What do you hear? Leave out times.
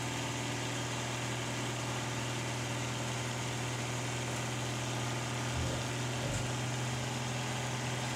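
Diesel engine of a hook-lift roll-on roll-off truck running steadily while it powers the hydraulic hook arm lifting and tipping a loaded bin.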